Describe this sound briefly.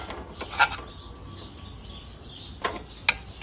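Scattered clicks, taps and clunks of metal parts and tools as a Honda Ruckus 50 engine is worked loose from its aluminium transmission case, with four louder knocks spread through.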